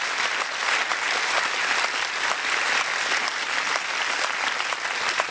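A large audience applauding, many hands clapping densely together.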